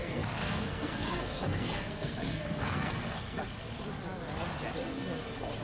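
People talking indistinctly, with two short breathy bursts of noise about half a second and three seconds in.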